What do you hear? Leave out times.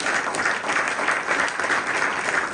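Audience applauding: many hands clapping together at an even, steady level.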